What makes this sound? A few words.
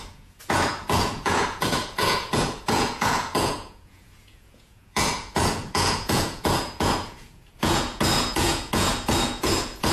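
knife chopping wood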